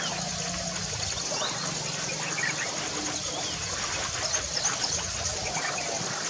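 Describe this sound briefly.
Several birds calling in short, scattered high chirps and trills.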